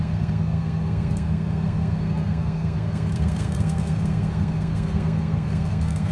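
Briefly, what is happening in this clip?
Scania L94UB CNG city bus engine and ZF 5HP502 automatic gearbox running under way, heard from inside the passenger cabin.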